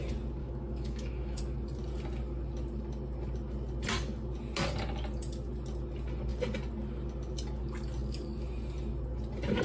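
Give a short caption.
Metal kitchen tongs clinking against a pan and a stainless steel colander as pieces of boiled pork are lifted out of the cooking water. There are a handful of sharp clinks spread far apart.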